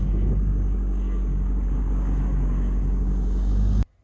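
Quad bike (ATV) engine running at a steady pace while riding, heard from the rider's seat as a low rumble. It cuts off suddenly about four seconds in.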